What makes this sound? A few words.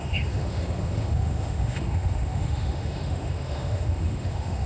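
ambient noise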